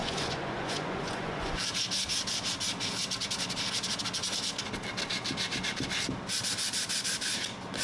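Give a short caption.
A pad rubbed back and forth by hand over the wooden box in repeated strokes.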